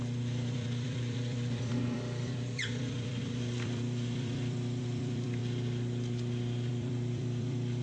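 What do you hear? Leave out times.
Rosco 350 three-spindle paper drill running, its motor and spindles giving a steady, even hum.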